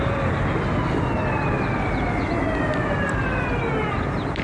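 A distant siren, its wail sliding slowly down in pitch, under the open-air hum of the field. Near the end a single sharp smack, the pitch popping into the catcher's mitt.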